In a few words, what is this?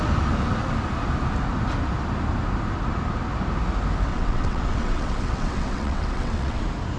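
tram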